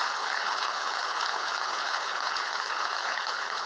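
Audience in a hall applauding, a steady patter of many hands clapping.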